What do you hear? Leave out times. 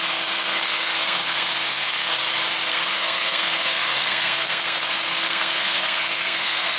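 Angle grinder with a wire cup brush scrubbing the bandsaw's metal table, running together with a shop vacuum whose hose pulls up the dust.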